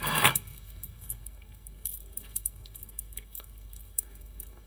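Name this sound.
keys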